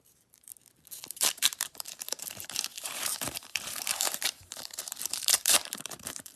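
Foil wrapper of a trading-card pack being torn open and crinkled by hand: after a quiet start, a dense crackling begins about a second in and goes on to the end.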